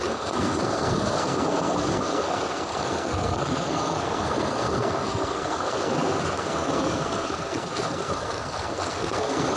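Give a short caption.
Shallow sea water washing and lapping against shoreline rocks and a concrete wall: a steady rush of small waves that swells a little now and then.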